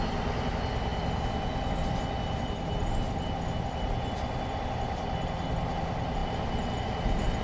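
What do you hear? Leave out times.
MAN NG 263 articulated city bus running.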